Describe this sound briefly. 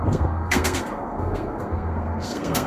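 A few sharp clicks and light knocks of a tape measure being handled against the steel side of a narrowboat hull.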